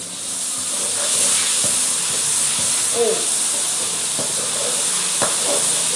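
Chilli-shallot-garlic balado spice paste sizzling in hot oil in a large wok, stirred with a metal spatula that scrapes the pan a few times.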